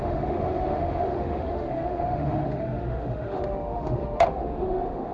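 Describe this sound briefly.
Massey Ferguson 3115 tractor engine running steadily under load.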